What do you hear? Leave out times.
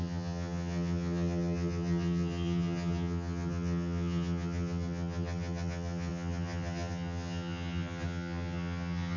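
Steady rumble of road traffic with a few car or motorbike horn toots.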